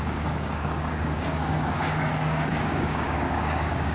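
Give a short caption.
Outdoor vehicle and road noise with a steady low hum, a little wind on the microphone and a few faint clicks.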